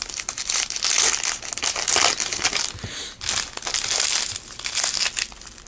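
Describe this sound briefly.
Foil wrappers of Panini Prizm football card packs being torn open and crinkled by hand, in repeated bursts with short pauses, with stacks of cards handled in between.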